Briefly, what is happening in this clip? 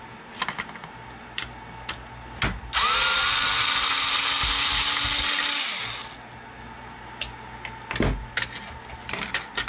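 Cordless drill/driver backing screws out of a plastic alarm clock housing.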